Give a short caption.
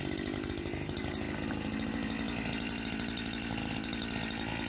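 Oleo-Mac BC 530 T two-stroke brushcutter being started with its recoil cord: a couple of short pulls, a pause.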